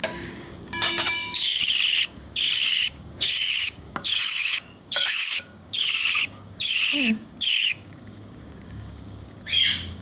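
Budgerigar chick food-begging between spoonfuls: a steady run of about eight harsh, raspy calls, roughly one every two-thirds of a second, then two more after a pause.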